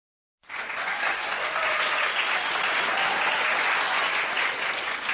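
Crowd applause, many hands clapping densely, starting suddenly a little over half a second in after dead silence.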